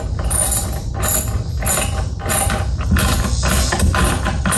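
Lag screw being tightened through a wooden board into a wall stud: a run of short ratcheting mechanical strokes, about eight of them, a little more than one a second and coming closer together later on.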